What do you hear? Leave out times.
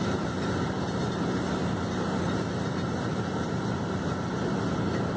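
Casagrande C6 drilling rig running a down-the-hole air hammer: a steady, dense hammering mixed with the rush of compressed air blowing cuttings and dust out of the hole, over the rig's engine.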